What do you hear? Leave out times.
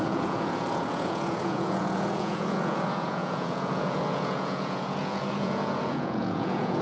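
A pack of historic Trans Am race cars with V8 engines running hard on track, making a dense, loud, steady engine noise with many cars overlapping.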